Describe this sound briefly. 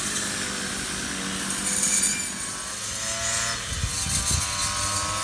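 Two-stroke brush cutter used to cut rice stalks, its engine revving up and down over and over as the operator sweeps through the crop.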